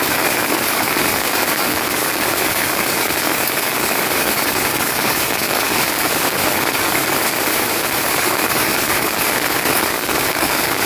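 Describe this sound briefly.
Steady rain of the Korean summer rainy season (jangma) falling: an even, unbroken hiss with scattered faint drop ticks.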